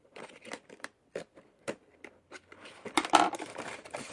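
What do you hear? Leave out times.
Scissors cutting through a cardboard box in short, scattered snips.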